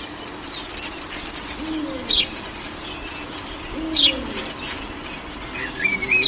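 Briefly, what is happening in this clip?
Sparrow chirping.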